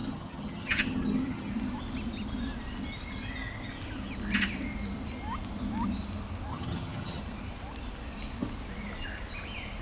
Poznan, Rusalka lake - ducklings
a flock of ducklings orbiting their mother. their squawking is not so obvious among rich sounds of nature around the lake and noise of the surrounding city.